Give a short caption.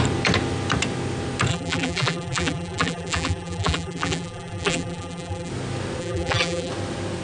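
Keystrokes on a computer terminal keyboard.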